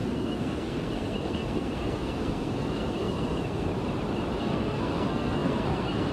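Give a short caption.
Surf washing up a sand beach, with wind on the microphone.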